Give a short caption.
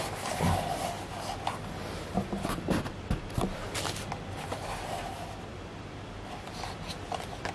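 Hands handling a leather knife sheath on a mesh cloth: irregular rustling and rubbing of leather and fabric, with scattered light clicks and taps.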